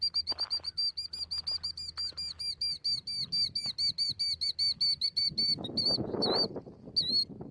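Killdeer giving its alarm call: a rapid trill of high, thin notes, about seven a second, breaking into a few separate calls near the end. The alarm goes with its broken-wing distraction display at an intruder near its nest. A louder rushing noise swells about five and a half seconds in.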